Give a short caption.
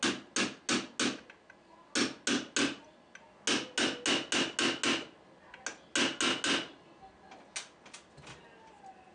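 Small hammer tapping a punch to drive the gas tube pin into an AR-15 gas block.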